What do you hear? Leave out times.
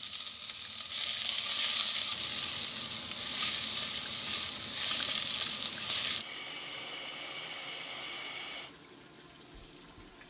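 Food sizzling as it is stirred on a gas stove.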